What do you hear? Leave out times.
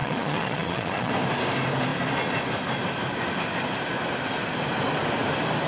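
Empty coal cars of a unit coal train rolling past: the steady clatter and rumble of steel wheels on the rails.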